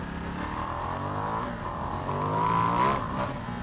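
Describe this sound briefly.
Ducati XDiavel's 1262 cc V-twin engine pulling away and accelerating.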